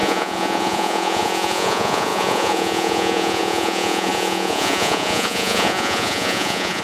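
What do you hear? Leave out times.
Demolition-derby pickup truck engines running hard under load.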